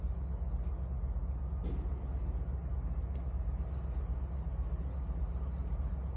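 Loud, steady low rumble of city traffic noise, with a few faint clicks over it.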